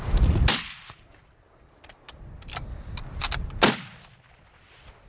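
Two rifle shots about three seconds apart, fired at running wild rams, with a few light metallic clicks between them.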